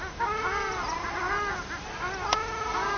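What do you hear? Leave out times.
Ruddy shelducks calling.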